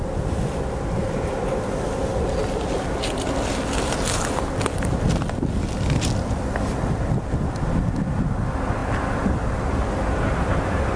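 Wind buffeting the microphone, a steady low rumble with a few brief crackles, over a faint steady hum.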